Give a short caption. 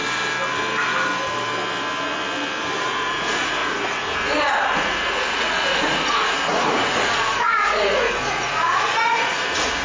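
Electric hair clippers buzzing steadily as they shave a head down to the scalp, with the hum shifting slightly as the blade moves through the hair.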